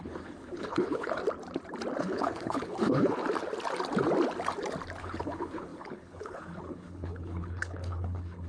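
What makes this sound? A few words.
water splashing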